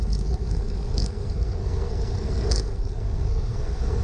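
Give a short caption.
Wind rushing over the microphone of a road bike's action camera at about 25 mph in a racing pack, with steady tyre noise on the pavement and a few sharp clicks.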